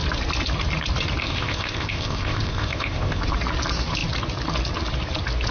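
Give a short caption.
Spiced fish curry simmering in a wok: faint, steady bubbling with many small pops and crackles.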